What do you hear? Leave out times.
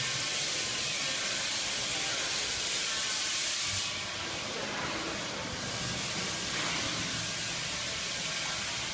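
Cattle slaughter-line machinery.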